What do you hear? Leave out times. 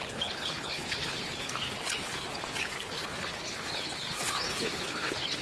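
Outdoor ambience of small birds chirping and calling: many short high chirps and quick trills, with a few sharp clicks, over a steady rural background.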